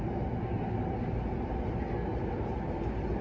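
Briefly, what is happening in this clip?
Steady running noise of a Kinki Sharyo–Kawasaki electric train at speed, heard inside the carriage: an even rumble of wheels on rail and running gear.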